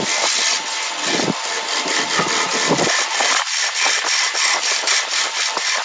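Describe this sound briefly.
A hand-held turning tool cutting a spinning wood blank on a wood lathe: a continuous rasping, scraping hiss with rapid fine crackle from the cut, varying as the tool moves along the piece.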